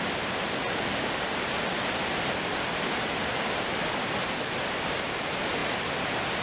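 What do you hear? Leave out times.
River whitewater and a small waterfall pouring over rocks: loud, steady rushing water.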